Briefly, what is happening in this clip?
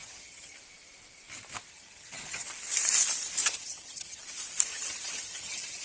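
Leaves rustling in two bursts, with a few sharp clicks and snaps, as a long picking pole is worked into the branches of a rambutan tree.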